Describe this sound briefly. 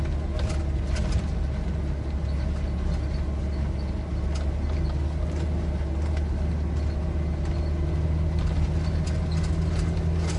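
A vehicle's engine running steadily, heard from inside the cab on a rough gravel track, with scattered knocks and rattles from the stones and the cab.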